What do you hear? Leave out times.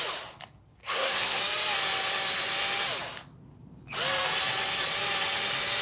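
Cordless drill spinning a homemade sandpaper-wrapped electrode to clean the engine block's bolt holes.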